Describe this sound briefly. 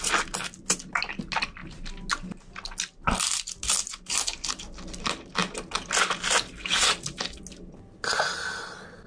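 Close-miked eating of a seafood stew: crab shell cracking and crunching between the teeth, with wet chewing, in irregular clusters of sharp crunches.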